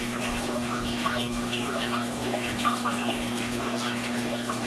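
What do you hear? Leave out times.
Aquarium water trickling and dripping, many small plinks and bubbles over a steady low hum.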